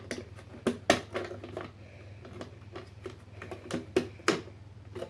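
Irregular hard-plastic clicks and knocks as the red fold-out legs on a Bruder toy cattle truck's livestock box are pulled out and twisted into place. The sharpest knocks come about a second in and again around four to four and a half seconds.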